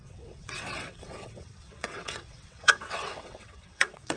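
Metal ladle stirring soup in an aluminium pot: scraping against the pot, with several sharp clinks of metal on metal, the loudest about three seconds in.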